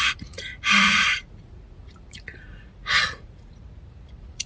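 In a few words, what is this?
breathing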